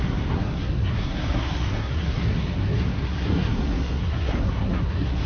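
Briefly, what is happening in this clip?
Wind buffeting the microphone over the steady rush of water and spray from a fast-moving small boat cutting through choppy sea.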